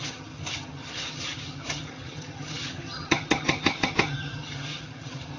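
Wire whisk stirring palm pulp into rice flour in a plastic bowl, soft repeated scraping strokes. About three seconds in comes a quick run of about six sharp clicks as the whisk knocks against the bowl.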